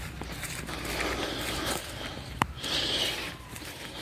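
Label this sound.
footsteps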